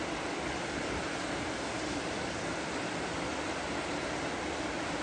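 Fast mountain river rushing over rocky rapids, a steady rush of water.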